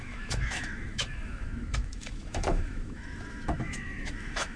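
Harsh, cawing bird calls in two spells, one near the start and one near the end, among scattered sharp knocks and clicks. The loudest knock comes about midway.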